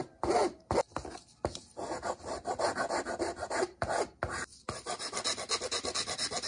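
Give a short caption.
Hand-worked abrasive rubbing on the knife, in regular back-and-forth strokes.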